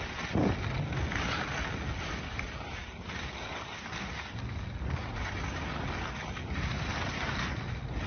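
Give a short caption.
Skis scraping and hissing over hard-packed snow on a downhill run.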